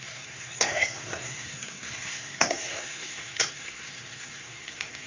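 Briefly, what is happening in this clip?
Okra frying with onion and spice masala in oil in an aluminium kadhai, a steady sizzle.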